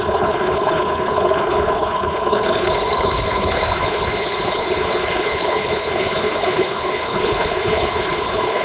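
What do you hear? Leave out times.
Drill press motor running steadily with a constant whine while its bit grinds a hole through a glass bottle held under water.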